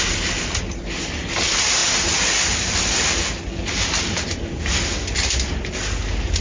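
Thin plastic produce bag rustling in several short bursts as fruit is lifted out of it and handled, with a sharp tick near the end, over a faint steady low hum.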